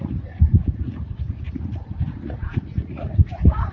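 Low, dull thumps several times, over faint distant voices.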